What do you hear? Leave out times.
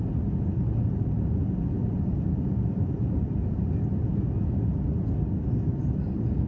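Steady low rumble of an airliner's jet engines and rushing airflow heard inside the passenger cabin during the climb-out after takeoff.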